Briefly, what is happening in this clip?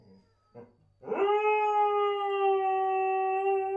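Border collie howling: a run of short, sharp barks.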